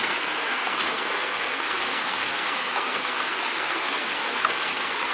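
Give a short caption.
Shallow mountain stream running over a stony bed: a steady, even rush of water that holds the same throughout.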